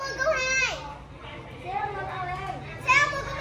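Voices of several people talking in short, high-pitched phrases, children's voices among them, over a low steady hum.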